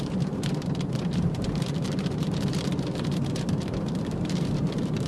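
Rain pattering on a moving car's roof and windshield, many quick drop taps, heard inside the cabin over the steady hum of the engine and tyres on the wet road.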